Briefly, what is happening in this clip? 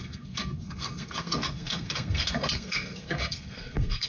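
Light metallic clinks and clicks of steel parts being handled: a front brake caliper mounting bracket and its bolts being picked up and fitted.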